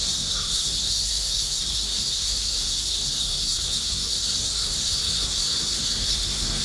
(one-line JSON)
{"title": "Xingfu St., Zhongli Dist. - Next to the park", "date": "2017-07-10 17:35:00", "description": "Cicadas, sound of birds, Traffic sound", "latitude": "24.95", "longitude": "121.24", "altitude": "140", "timezone": "Asia/Taipei"}